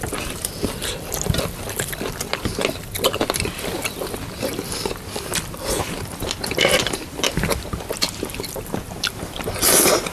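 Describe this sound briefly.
Eating sounds: chewing and biting into boiled organ meats, with sharp clicks and scrapes of table knives cutting on the platter and plates.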